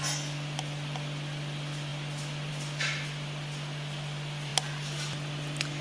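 A steady low hum throughout, with a faint swish of sewing thread being drawn by hand through the sewing machine's tension discs and one small click near the end.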